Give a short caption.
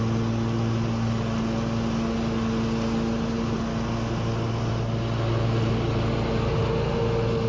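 Gravely 52-inch zero-turn riding mower running with its blades engaged, mowing tall grass.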